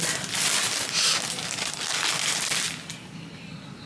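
Packaging crinkling and rustling in irregular bursts as clothes are handled, stopping about three seconds in.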